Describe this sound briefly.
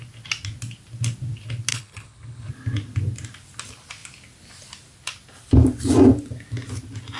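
Hand handling of a cordless drill's keyless chuck and a screwdriver bit: irregular clicks, rattles and scraping as the bit is fitted and the chuck sleeve is turned by hand.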